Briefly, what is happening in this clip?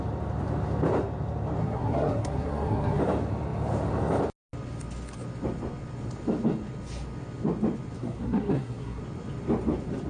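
HB-E300 series hybrid train running at speed, heard from inside the car.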